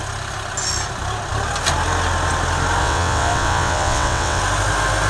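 Kubota M6040 tractor's four-cylinder diesel engine running steadily as it pulls a disc plough through dry soil, getting louder about one and a half seconds in, with a sharp click at that moment.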